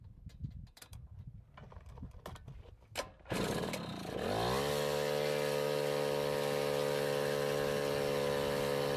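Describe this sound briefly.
A rumbling noise with scattered clicks.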